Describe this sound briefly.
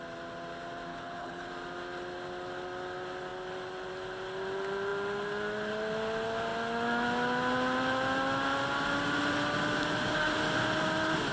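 Sport motorcycle engine pulling steadily, its pitch rising slowly and its sound growing louder.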